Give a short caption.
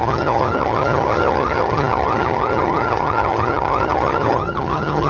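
A siren yelping.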